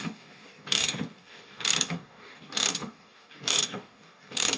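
Socket ratchet clicking in a short burst on each back-swing, about once a second, as it cranks the forcing screw of a ball joint press. The lower ball joint has broken free and is being driven out of the steering knuckle.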